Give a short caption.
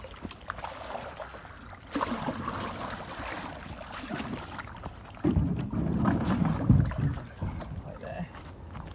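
Water sloshing and the plastic hull of a sit-on-top kayak knocking and scraping against the rocky bank as it is handled at the water's edge.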